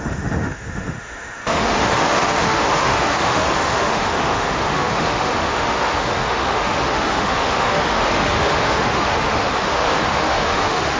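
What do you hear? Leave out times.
Hurricane Katrina's hurricane-force wind and wind-driven rain blowing against the microphone as a dense, steady rush.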